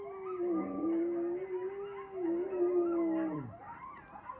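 Siberian husky howling: one long, steady howl that dips briefly about a second in, then drops sharply in pitch and breaks off past the middle. Fainter, higher, wavering yips and howls of coyotes from a television carry on after it.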